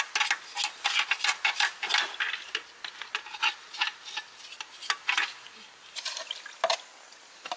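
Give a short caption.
Small metal parts and hand tools clinking and scraping as they are handled, in irregular clusters of sharp clicks with short pauses between.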